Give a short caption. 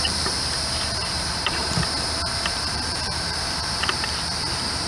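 Steady, high-pitched insect chorus, with a few faint short ticks now and then.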